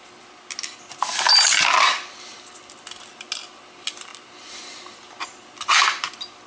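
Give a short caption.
Small metal lock parts being handled: light clicks and taps from a Schlage lock core and its pins and springs.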